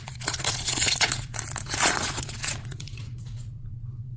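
Plastic-foil hockey card pack wrapper being torn open and crinkled in the hands. The crackling is strongest in the first half, loudest about two seconds in, and then dies down.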